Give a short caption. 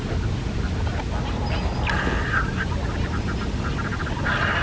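Animal calls: several bursts of rapid, rattling pulses.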